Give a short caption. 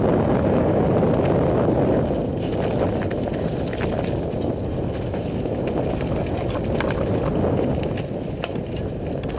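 Mountain bike rolling along a dirt singletrack trail: a steady rush of tyre and wind noise that swells and eases, with scattered clicks and rattles from the bike over bumps.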